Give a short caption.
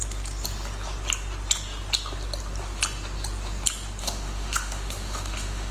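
Wet chewing and mouth smacks from eating whole cooked octopus heads: many short, sharp clicks over a steady low hum.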